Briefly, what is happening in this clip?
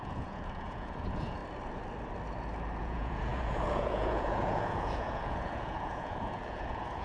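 Road traffic passing close to a moving bicycle: motor vehicles, among them a minibus and a bus, go by in swells of engine and tyre noise.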